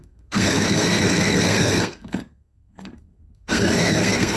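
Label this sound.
pencil sharpener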